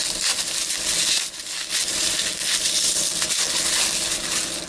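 Rustling and crinkling of handled packaging: a run of short, dry crackles that stops near the end.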